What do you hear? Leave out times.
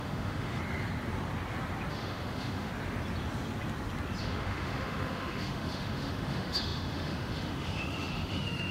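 Steady low hum of distant city ambience with small birds chirping briefly and repeatedly throughout, including a short rapid trill late on.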